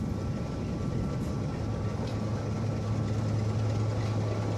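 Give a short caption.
BR Class 25 diesel locomotive D7628 'Sybilla', its Sulzer six-cylinder engine running with a steady low drone and a few thin steady tones above it as it rolls slowly up and alongside, growing louder as it nears.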